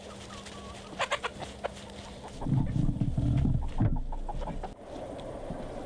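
Chickens clucking as they forage, with a few short sharp calls about a second in. A loud low rumble, the loudest sound here, runs for about a second and a half around the middle.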